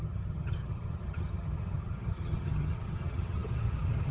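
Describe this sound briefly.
Street traffic noise: a continuous low rumble of car engines.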